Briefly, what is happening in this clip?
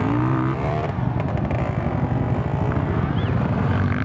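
Several enduro dirt bike engines revving at once, their pitches rising and falling unevenly as riders blip the throttles to push the bikes over a log obstacle.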